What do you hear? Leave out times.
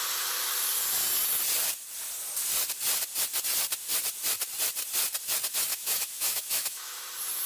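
Circular saw, mounted in a homemade sled, nibbling out a lap joint in a board. The saw starts suddenly and runs loud and steady.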